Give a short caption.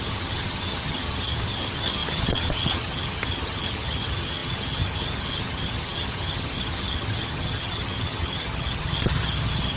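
Night insects chirping steadily in a continuous high, pulsing trill.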